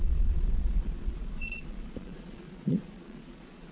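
VIFLY Beacon lost-drone buzzer giving one short, high beep about one and a half seconds in, as its button is held to switch it on. A low rumble fades away before the beep.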